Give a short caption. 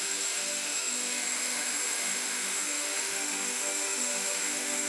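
Kenwood electric meat grinder running steadily while grinding raw meat, with a constant high whine over the motor's hum.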